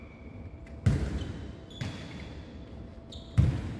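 Jokgu ball being kicked and bouncing on a wooden gym floor during a rally. There are two sharp thuds about two and a half seconds apart, with a softer knock between them, echoing in the large hall.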